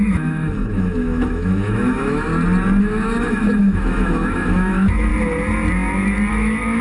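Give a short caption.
Citroën Saxo race car's engine heard from inside its cabin, driven hard: the pitch climbs.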